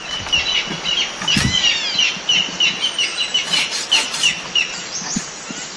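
A bird chirping over and over, about three short chirps a second, with a single sharp knock about a second in.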